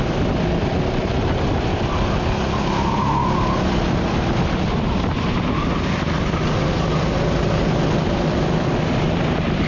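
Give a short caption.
Racing engine heard continuously up close, its pitch rising and falling with throttle through the corners of a lap.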